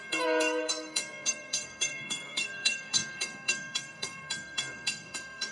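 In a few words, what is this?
crossing bell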